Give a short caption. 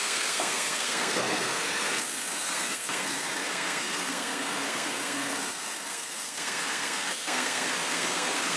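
Vertical band sawmill's blade cutting lengthwise through a large rain tree log: a loud, steady, bright rushing noise of the band running through the wood, with the machine running underneath.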